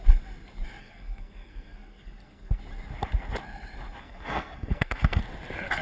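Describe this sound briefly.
Handling noise on a handheld action camera.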